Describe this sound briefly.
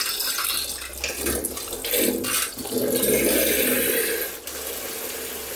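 Kitchen sink tap running.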